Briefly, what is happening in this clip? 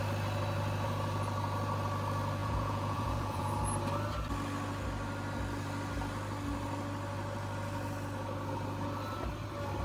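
JCB 3DX backhoe loader's diesel engine running and revving up several times as the machine works.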